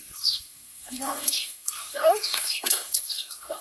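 Mostly quiet talk, with a couple of sharp clicks about three seconds in from the rope and fittings of a hanging chair being fastened to a tree branch.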